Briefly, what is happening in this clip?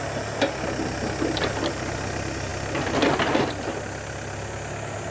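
Yanmar B7 backhoe's diesel engine running steadily as the machine digs.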